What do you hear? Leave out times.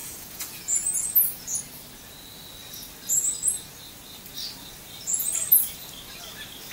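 Small birds chirping.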